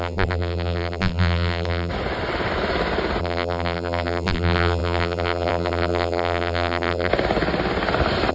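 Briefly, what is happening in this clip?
UH-60 Black Hawk helicopter flying low past, a steady rotor and turbine rumble.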